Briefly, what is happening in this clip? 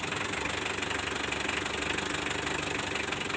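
Mitsubishi L300 four-cylinder diesel engine idling with a steady diesel clatter, freshly started after a timing belt replacement.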